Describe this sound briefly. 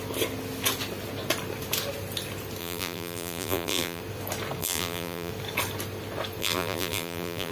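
Wet eating sounds from hand-eating pakhala, rice soaked in water.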